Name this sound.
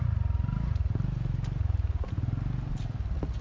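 motorcycle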